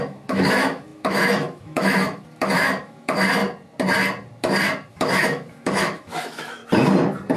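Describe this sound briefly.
Flat hand file rasping across a small metal piece clamped in a vise.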